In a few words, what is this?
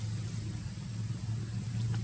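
vehicle engine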